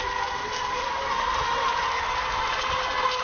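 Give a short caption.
Electric motors of several ECO Expert class RC racing boats whining as they run flat out, a high, fairly steady whine over a hiss.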